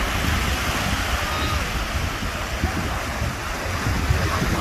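Ocean surf breaking and washing over shallow water, a steady rushing noise, with wind buffeting the microphone as a fluctuating low rumble.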